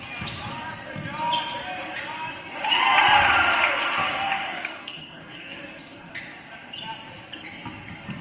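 Basketball game in a gym: voices of players and spectators throughout, swelling into louder shouting from the crowd about three seconds in, with a basketball bouncing on the hardwood floor and short knocks later on.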